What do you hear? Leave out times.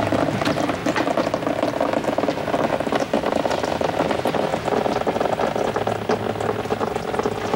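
Water leaking from a punctured waterbed and dripping and trickling down through the ceiling, a faint, steady patter of drops.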